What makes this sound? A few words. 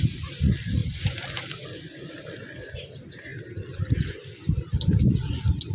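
bird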